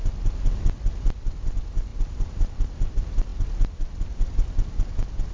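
A paintbrush tapping repeatedly against a stretched canvas, the taps coming as an even run of dull thumps about three or four a second.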